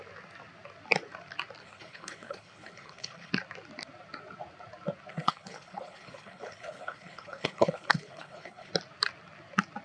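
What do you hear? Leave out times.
Water dripping and splashing: irregular sharp drips scattered throughout.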